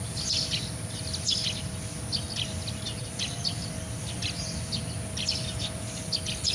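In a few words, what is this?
insects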